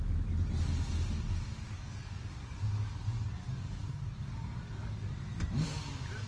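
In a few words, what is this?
vehicle engine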